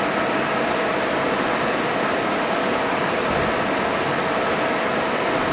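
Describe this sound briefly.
Steady mechanical hum and hiss with one constant, unvarying tone, such as machinery or ventilation running.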